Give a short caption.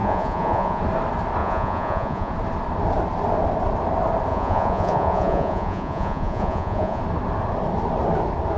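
Duewag/Kiepe B80D light-rail car running along the track, heard from on board.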